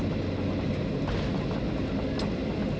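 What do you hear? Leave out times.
Steady cabin noise inside a Boeing 737-800 on approach: the even rush of airflow and the CFM56 engines.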